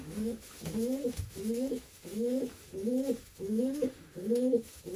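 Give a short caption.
Racing pigeons cooing, many calls overlapping.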